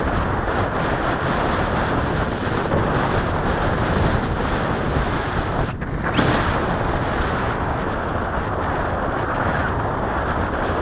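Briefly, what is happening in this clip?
Strong, gusty wind buffeting the camera's microphone.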